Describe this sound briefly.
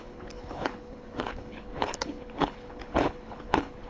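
Matcha shaved ice being chewed and crunched right at a clip-on microphone.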